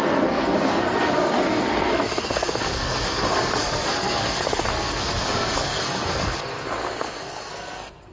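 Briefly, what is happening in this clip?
Mi-8-family military helicopter running close by: a steady rotor and turbine noise.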